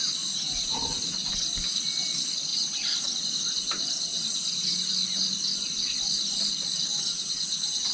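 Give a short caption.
Steady chorus of crickets and other insects, a high continuous trill, with scattered short chirping calls under it.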